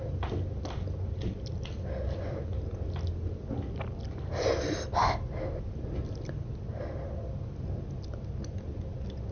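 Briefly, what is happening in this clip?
A person chewing and crunching spicy Lao noodle salad with crisp raw vegetables: a steady run of small bites, crunches and wet mouth clicks, with a few brief louder hissy sounds in between.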